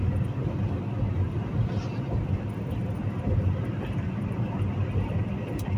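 Steady drone of a semi truck's engine and tyre noise heard inside the cab while cruising at highway speed.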